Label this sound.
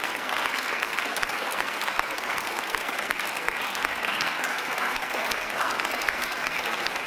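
applause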